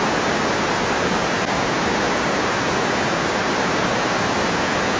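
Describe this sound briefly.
Mountain stream water rushing over rocks, a loud, steady hiss of moving water close to the microphone.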